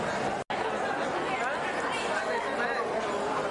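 A crowd's chatter: many voices talking at once with no single clear speaker, broken by a momentary dropout to silence about half a second in.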